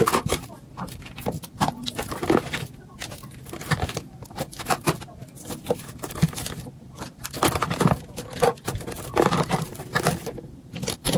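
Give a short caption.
Makeup products being rummaged through and pulled out of a zippered makeup bag: irregular clicks and taps of plastic cases and compacts knocking together, with rustling, and a few louder knocks.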